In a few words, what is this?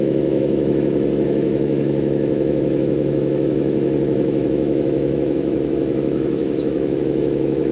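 vehicle engine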